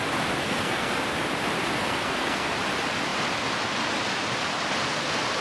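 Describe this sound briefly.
Waterfall: a continuous, steady rush of falling water.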